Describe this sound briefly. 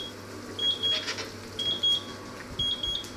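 Electric oven's timer alarm beeping after counting down to zero.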